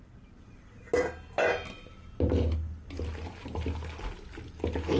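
A metal bowl and spoon clink twice and knock against the pan, then hot oil in a metal kadai starts a steady sizzle as marinated chicken kebab pieces go in to deep-fry.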